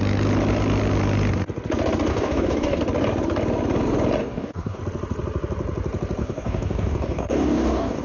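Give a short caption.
A minibike's small engine, revving up and falling back over and over as the rider works the throttle while riding through snow.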